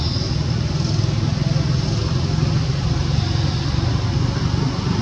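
Steady outdoor background noise: a low rumble under a steady high-pitched hiss or buzz, with no distinct events.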